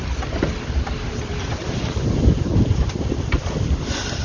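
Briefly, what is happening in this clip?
Low engine and road rumble from inside a slowly moving car.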